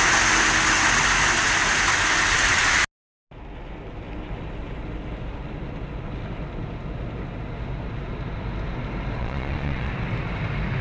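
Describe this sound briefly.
Queued trucks' diesel engines idling, a steady low rumble.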